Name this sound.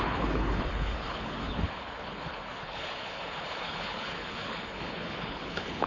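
wind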